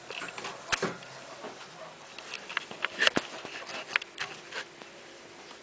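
Scattered light clicks and taps at irregular moments, the sharpest a little past three seconds in, over a quiet room background.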